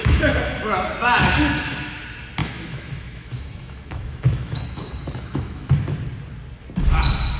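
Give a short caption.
A basketball being dribbled on a hardwood gym floor.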